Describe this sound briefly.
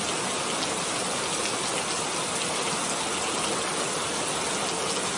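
A steady, even hiss with a few faint ticks in it.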